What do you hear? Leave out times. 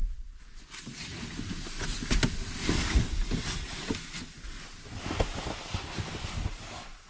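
A person climbing into a pickup bed under a camper shell and moving about on the bed platform.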